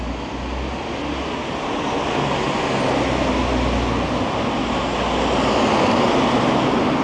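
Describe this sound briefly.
Street traffic: a motor vehicle passes close by.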